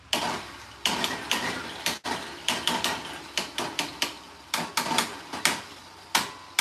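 Repeated sharp metallic strikes on the pump head of a DeWalt D55168 oil-less air compressor, at an uneven pace of about three a second, each with a short ring. The compressor is being banged on to free a jamming piston.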